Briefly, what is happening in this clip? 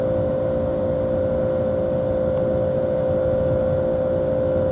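Steady machine hum, one strong mid-pitched tone over a few lower ones, unchanging throughout.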